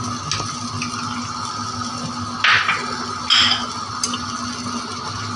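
Kitchen utensils clinking twice, a little under a second apart, as a spice glass and steel pot tongs are handled beside a clay handi, over a faint steady hum.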